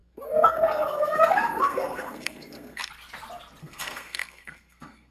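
A high, wavering vocal sound, gurgled and muffled by water, lasting about two seconds. It is followed by scattered water splashes and sloshing near the surface.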